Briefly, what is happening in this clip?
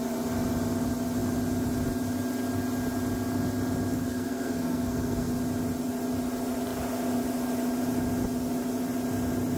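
Mercury Verado four-stroke outboard running steadily at cruising speed, its pitch holding level, with wind and water rushing past the moving boat.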